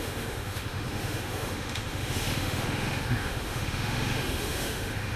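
Small motorcycle engine running steadily at low road speed as it is ridden, with a single short knock a little after halfway.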